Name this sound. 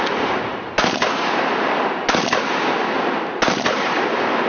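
shotgun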